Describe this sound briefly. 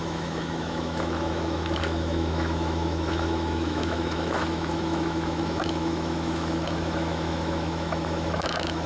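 Blower of an Ekomobiili wood-gas generator running with a steady, even hum during the gasifier's heat-up, with a few brief clicks over it.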